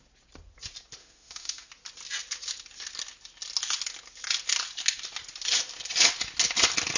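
Foil wrapper of a Pokémon trading card booster pack crinkling and tearing as it is opened by hand, the crackling densest in the second half.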